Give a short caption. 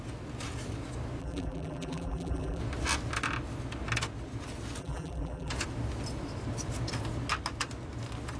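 Hands handling the plastic housing of a window fan during reassembly: scattered clicks, knocks and rattles of plastic parts and wiring.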